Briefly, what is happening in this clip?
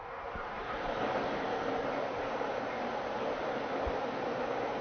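Lottery draw machine's motor and air blower starting up.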